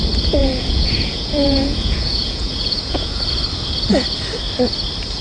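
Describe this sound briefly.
Crickets chirping steadily in short, evenly repeated pulses, over a low rumble and a few faint, short voice-like sounds.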